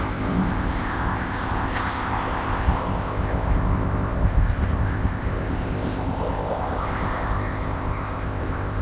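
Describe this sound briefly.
Road traffic and wind rushing on the microphone of a moving bicycle: a steady noise of passing cars.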